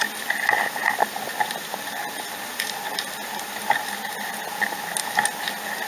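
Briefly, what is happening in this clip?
Underwater water noise heard through a submerged camera.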